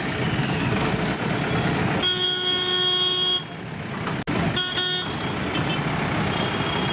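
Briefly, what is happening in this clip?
Tata truck engine running as the truck pulls away through street traffic.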